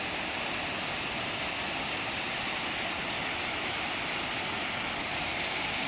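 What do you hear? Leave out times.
River rapids in high spring flow, white water pouring over rocks in a steady, even rush.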